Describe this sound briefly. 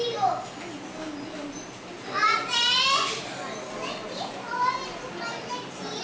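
Children's voices shouting and squealing at play, with high, wavering calls that come and go several times.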